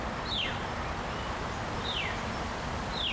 Jinning Township, Kinmen County - Wind and the woods
Birds singing, Wind, In the woods
Zoom H2n MS+XY